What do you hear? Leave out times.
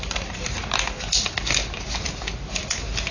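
Small handmade paper surprise packet being handled, with faint scattered paper rustles and clicks.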